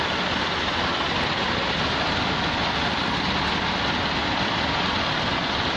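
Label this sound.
forklift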